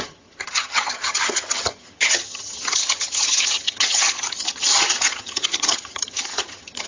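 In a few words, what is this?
card pack wrapper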